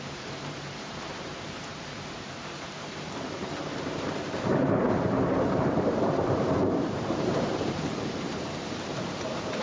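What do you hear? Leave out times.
Steady rain falling with thunder.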